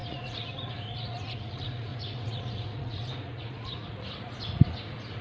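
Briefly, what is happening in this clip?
Small birds chirping over and over above a steady low hum.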